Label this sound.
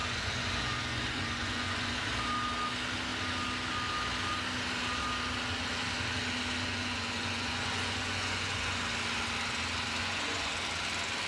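backup alarm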